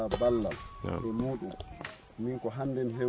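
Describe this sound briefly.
A steady, unbroken high-pitched chorus of insects trilling, with a man talking over it almost without pause.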